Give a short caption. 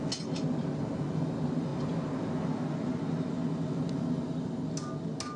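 Hand hammer forging a red-hot XC75 carbon-steel knife blade on an anvil.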